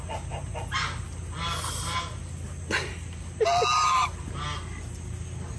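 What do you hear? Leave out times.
Domestic poultry calling.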